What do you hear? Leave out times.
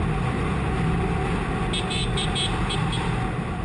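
TVS Apache RTR 180 single-cylinder motorcycle running steadily at road speed. Its horn is sounded in quick runs of short beeps.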